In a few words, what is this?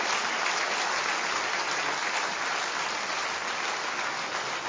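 applause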